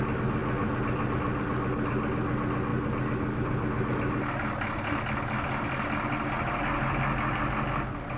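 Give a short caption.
A motor vehicle's engine idling steadily.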